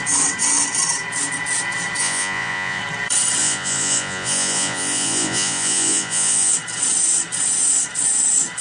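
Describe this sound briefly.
Turning tool cutting a large block of wood spinning on a wood lathe: a continuous rasping scrape as shavings tear off, swelling and dipping as the tool bites.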